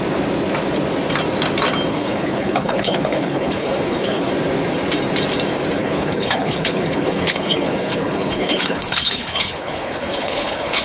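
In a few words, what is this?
impact wrench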